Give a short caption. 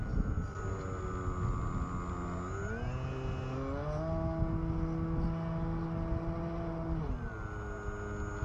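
RC Super Cub's electric motor and propeller whining.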